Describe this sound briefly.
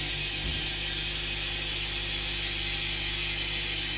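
Geared electric drive turning a steel mandrel, running steadily with a high whine over a low hum, while 6 mm solid stainless steel rod is wound into coiled rings around it.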